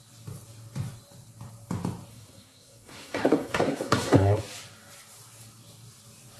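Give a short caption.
Cooking utensil knocking and clattering around a non-stick frying pan of pancakes.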